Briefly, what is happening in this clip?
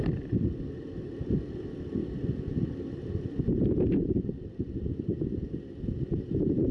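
Gusty wind buffeting the microphone: a low rumbling noise that swells and dips irregularly with the gusts.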